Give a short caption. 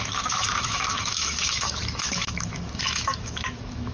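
Thick duck curry poured from a metal pan into a steel bowl.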